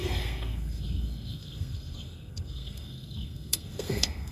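Steady low background rumble, with a few light metallic clicks near the end as drum-brake shoe hardware (pins and springs) is handled with pliers.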